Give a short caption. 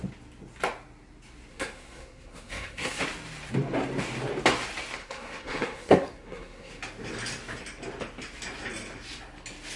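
Irregular clicks, knocks and rustling of things being handled.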